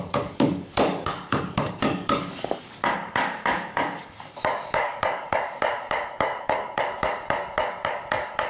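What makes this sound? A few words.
rasp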